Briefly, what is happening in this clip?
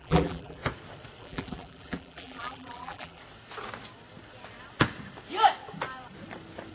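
A basketball being played on a paved driveway hoop: several sharp, separate thuds of the ball hitting the ground and the backboard, with brief voices of the players in between.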